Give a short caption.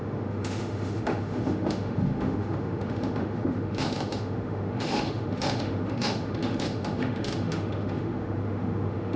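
Screwdriver backing the screws out of a Cisco ASA 5508-X firewall's metal top cover: small irregular clicks and ticks of the tool on the screws, coming in clusters.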